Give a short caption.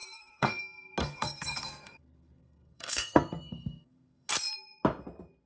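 Rifle bolts and actions worked by hand, giving a run of sharp metal clicks and clacks as empty en-bloc clips drop or spring out of the magazines.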